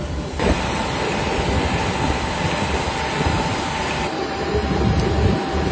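Macaroni extrusion machine running: a steady mechanical rumble with a low hum and a thin whine. The sound shifts abruptly about half a second in and again a little past the middle.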